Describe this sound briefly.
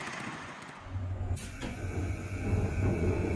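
N-gauge model train (TOMIX 189 series) running on the layout track.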